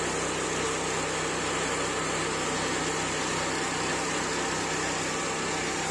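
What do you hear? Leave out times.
Chipper shredder driven by a small petrol engine, running steadily at speed while leafy tea branches are fed into its hopper and shredded.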